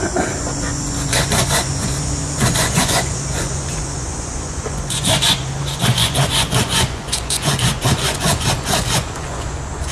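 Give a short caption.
Handsaw cutting through a standing tree trunk by hand, in short bouts of quick back-and-forth strokes.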